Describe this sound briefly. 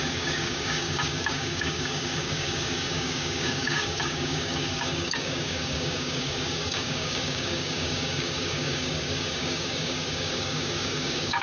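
Sliced beef sizzling steadily in a frying pan.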